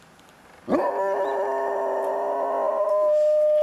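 A golden retriever howling: after a moment of quiet, one long howl rises in about a second in and then holds steady.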